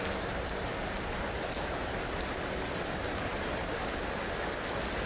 hard rain, st. gallen
heavy rain on leaves, terrace, metal table. recorded aug 15th, 2008.